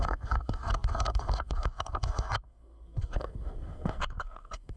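Rain pattering on a car while it runs, dense with small taps and clicks. About two and a half seconds in, the steady running noise cuts off abruptly, leaving scattered clicks and taps.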